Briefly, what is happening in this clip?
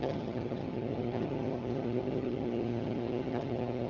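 Hydraulic excavator's diesel engine running steadily under load, with scattered sharp knocks and cracks of the bucket digging into rock and packed soil.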